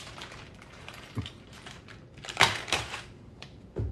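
Handling and rummaging noises: scattered light clicks and knocks, with a louder crinkling rustle about two and a half seconds in.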